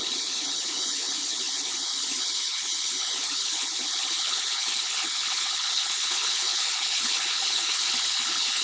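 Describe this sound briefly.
Steam locomotive venting a steady, loud hiss of steam as it gets under way.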